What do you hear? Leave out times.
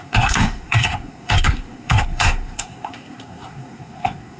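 Typing on a computer keyboard.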